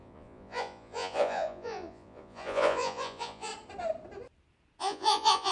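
A baby laughing in repeated bursts of giggles and belly laughs; after a short pause, another baby laughs in a quick run of laughs near the end.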